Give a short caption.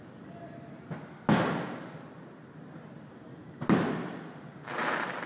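Aerial firework shells bursting.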